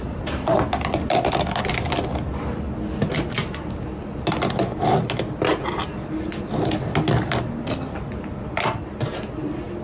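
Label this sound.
plastic packaging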